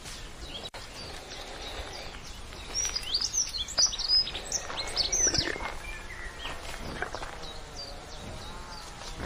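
Cattle grazing in a pasture, with faint small tearing and chewing clicks over a steady outdoor background. Small birds chirp around the middle, and a cow moos once near the end, a low call lasting about a second and a half.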